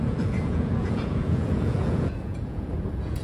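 Restaurant background noise: a steady low rumble that drops in level about two-thirds of the way through, with one light clink near the end.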